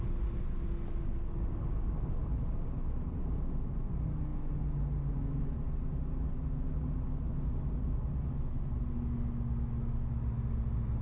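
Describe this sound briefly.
VW Golf 7.5 GTI TCR's turbocharged 2.0-litre four-cylinder heard from inside the cabin.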